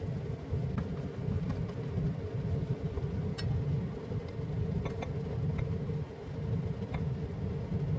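A steady low machine hum, with scattered light clicks and taps as wooden chopsticks push shrimp and vegetables off a frying pan onto pasta in a ceramic dish. The sharpest tap comes about seven seconds in.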